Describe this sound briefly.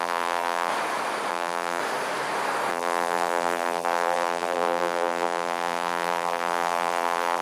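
Steady hiss of road traffic.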